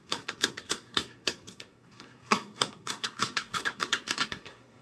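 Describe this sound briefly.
Kitchen knife slicing and chopping garlic cloves on a plastic cutting board: runs of quick taps of the blade on the board, broken by short pauses.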